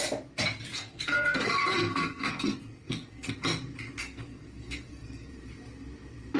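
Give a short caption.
Metal pots and lids clattering and clanking as a pot of water is handled and set on the stove.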